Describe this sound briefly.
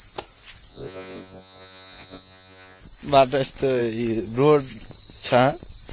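Steady high-pitched chorus of insects, crickets or similar, running unbroken.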